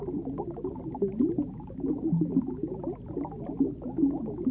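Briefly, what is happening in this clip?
Underwater sound picked up by a submerged camera: an uneven, dull gurgling and bubbling of water that keeps up throughout, with almost no high sounds.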